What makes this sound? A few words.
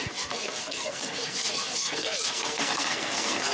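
fishing pole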